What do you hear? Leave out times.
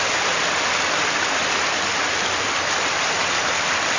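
Creek water spilling over a low concrete weir and rushing over rocks below it.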